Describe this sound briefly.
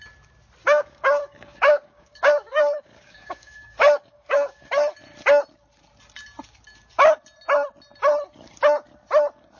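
Beagle baying while trailing a rabbit's scent.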